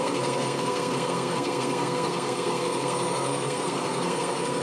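Small CNC lathe running, its spindle turning steadily with a constant hum and several steady tones. It runs while the turret's tool takes a light spring pass over the threads to deburr them.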